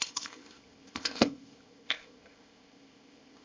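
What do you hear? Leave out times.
Hand wire stripper working on the thin wires of a power-supply lead: several bursts of sharp clicks and snaps.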